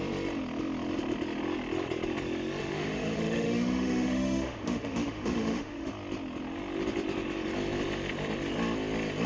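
Dirt bike engine running under changing throttle. Its pitch climbs steadily from about two and a half seconds in, drops suddenly a couple of seconds later, then rises and falls again.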